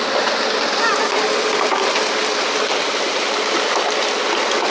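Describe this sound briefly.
Fishing boat underway at sea: a steady rush of engine and water, with sharp knocks and slaps scattered irregularly through it.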